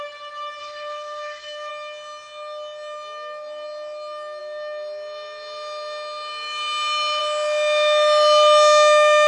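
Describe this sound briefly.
American Signal rotating outdoor warning siren sounding a steady alert.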